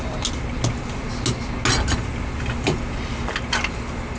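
Clear hard plastic trading-card case clicking and tapping as it is handled and opened, about six sharp clicks spread out, the loudest about two seconds in.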